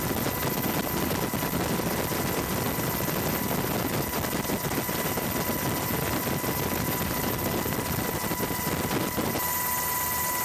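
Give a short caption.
Steady engine and airflow noise of an aircraft in flight.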